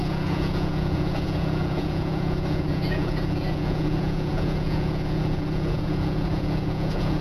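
Diesel railcar running at a steady speed, heard from inside the cabin: a steady engine drone under the even rolling noise of wheels on rail.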